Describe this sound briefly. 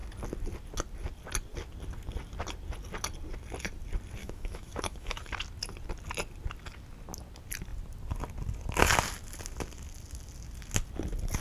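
A person eating a kouign-amann: crisp bites into the caramelized, flaky crust and chewing, with many small crackles throughout.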